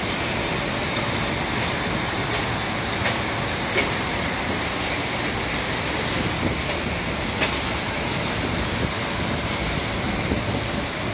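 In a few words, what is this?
train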